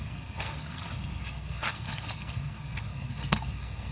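Dry leaves and twigs crackling and snapping underfoot in short scattered bursts, with one sharp snap about three and a half seconds in, over a steady low rumble.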